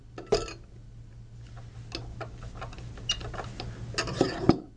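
A steel ball drops onto the rod of an Airpot pneumatic snubber and hits with a click, followed by light, irregular ticks as it bounces on the air column. The damping is set too high, so the air cannot escape fast enough. There are a few louder clacks near the end.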